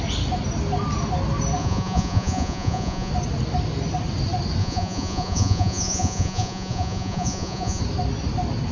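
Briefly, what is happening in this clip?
Birds chirping with short rising calls.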